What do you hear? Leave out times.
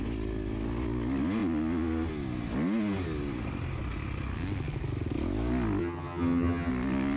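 Motocross dirt bike engine heard close up from onboard, revving hard with its pitch rising and falling again and again as the rider goes up through the gears and backs off for corners.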